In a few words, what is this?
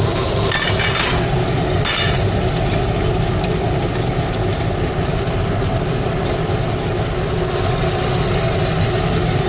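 frying chicken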